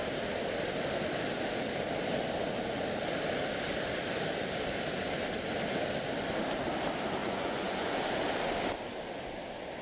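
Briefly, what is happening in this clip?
Sea surf breaking and washing up the beach: a steady rush of water.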